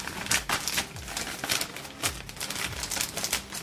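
Clear plastic bag crinkling and rustling in irregular bursts as hands handle it and slide a rulebook out.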